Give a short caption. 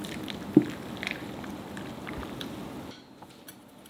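Metal mason jar lid being screwed onto a glass jar, a quick run of sharp scraping clicks, after a stretch of light taps of glass jars.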